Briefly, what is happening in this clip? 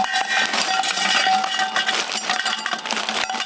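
Small metal objects clinking and rattling in three bouts over a steady background hiss.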